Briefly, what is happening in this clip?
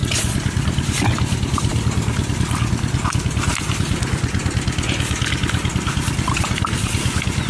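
A small engine running steadily at an even idle, with a fast, unbroken pulse. Scattered sharp clicks and small wet squelches come over it as a hand digs through mud and fish.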